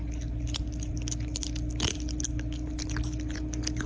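A cat chewing right against the microphone: a quick run of small crunchy clicks over a steady low hum.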